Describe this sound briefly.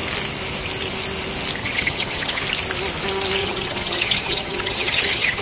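Crickets chirring in a dense, steady chorus, with a few scattered sharp clicks.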